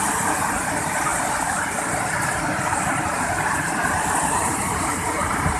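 Steady rushing of white water cascading over the rock steps of a waterfall close by.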